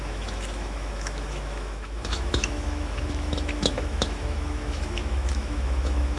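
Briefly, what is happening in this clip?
People eating rice and curry with their hands: chewing, and many small wet clicks of fingers mixing rice on steel plates, scattered all through. A low steady hum runs underneath.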